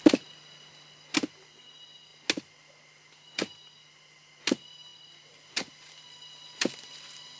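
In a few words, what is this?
sago pounding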